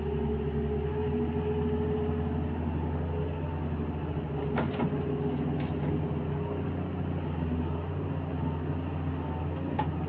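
Doosan 140 wheeled excavator's diesel engine running steadily as it digs and swings to load soil into a tractor trolley, with a few sharp knocks about halfway through and one more near the end.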